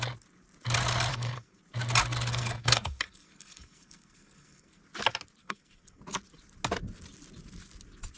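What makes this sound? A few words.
sewing machine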